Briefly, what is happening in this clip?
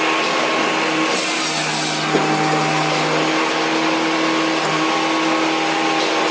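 Firewood processor running: a steady machine hum with a low drone that cuts out and comes back several times.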